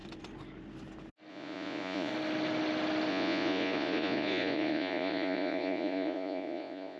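Steady engine drone with a constant hum through it. It starts suddenly about a second in, after a faint interior hum, and cuts off just before the end.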